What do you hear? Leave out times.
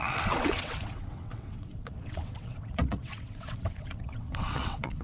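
Water splashing in short bursts around a kayak, with a few sharp knocks.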